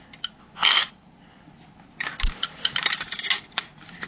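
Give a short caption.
Plastic Lego bricks clicking and rattling as a built Lego house is handled and turned over.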